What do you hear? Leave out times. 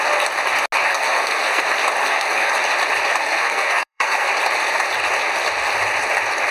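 Audience applauding steadily in a hall after a speech ends.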